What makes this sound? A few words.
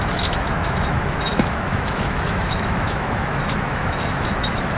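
climbing gear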